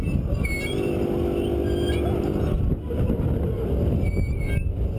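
Wind rushing over the microphone on a Capriolo Eclipse ride gondola in full swing, with short high squeaks from the gondola's unlubricated pivots.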